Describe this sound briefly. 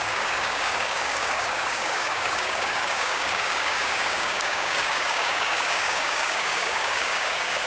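Shallow creek water rippling over stones in a riffle.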